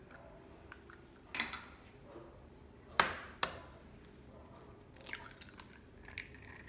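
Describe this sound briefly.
Eggs being cracked open by hand over a glass bowl: a few sharp shell cracks and taps with quieter shell-handling in between.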